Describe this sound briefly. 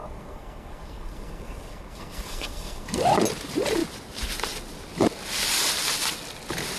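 Rustling and crinkling of camping gear being handled: a foil-faced bag and ground mat and tent fabric, in irregular bursts with a few sharp knocks.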